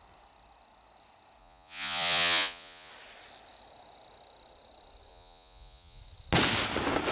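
Firework rocket (Funke Bomben Raketen) launching with a short rushing whoosh that falls in pitch. About four and a half seconds later comes a loud bang as its shell bursts, followed by a rumbling echo that dies away.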